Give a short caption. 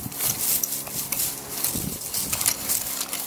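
Long-handled garden hoe scraping and chopping at dry weeds and hard dirt, a run of short gritty scrapes.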